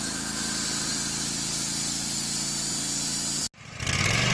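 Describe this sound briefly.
Wood-Mizer LT-15 Wide portable band sawmill running, its gas engine and band blade cutting through a walnut log.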